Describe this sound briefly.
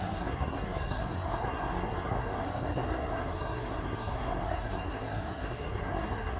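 Droning of a distant engine over steady outdoor noise.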